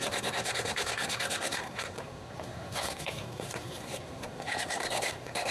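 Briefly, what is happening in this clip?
Cardboard being torn and its edges picked and ripped apart by hand, a dry rasping and crackling that comes in several long stretches, with a few scissor snips.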